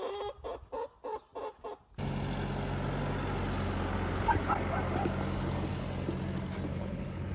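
Chickens clucking in quick repeated calls, about three a second. Just over one and a half seconds in, a sudden cut to a John Deere tractor's diesel engine idling steadily, with a few faint clucks over it.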